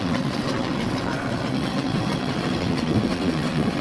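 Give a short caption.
Steam traction engines running as they haul a heavy load along a road, with cars passing close by.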